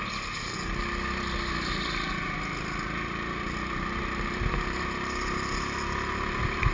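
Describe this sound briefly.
Go-kart engine running steadily, its pitch rising and falling as the kart speeds up and slows. A few short knocks come through.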